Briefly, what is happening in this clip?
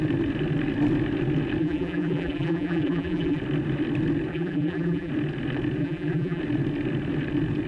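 Steady low rumble of road and wind noise picked up by a bicycle-mounted camera during a slow, steep climb.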